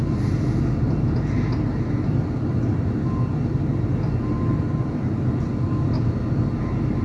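Steady low background rumble with no distinct events, and a faint intermittent tone near the middle of the pitch range.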